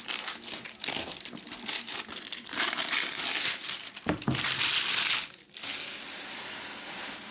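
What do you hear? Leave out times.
Plastic shrink wrap crinkling and tearing as it is stripped off a trading-card box by hand.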